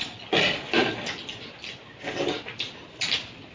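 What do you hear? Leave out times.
Close eating sounds of rice and chicken stew eaten by hand.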